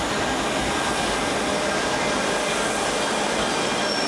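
Metro train running through the station: a steady loud rumble and rail noise, with a thin high wheel squeal near the end.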